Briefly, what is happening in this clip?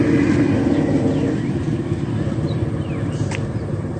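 Riverside outdoor ambience: a steady low rumble.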